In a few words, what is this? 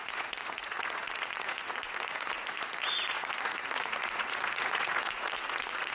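audience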